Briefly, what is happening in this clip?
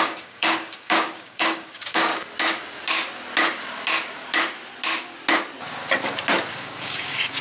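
Coals crackling and clinking in a forge fire over a steady rush.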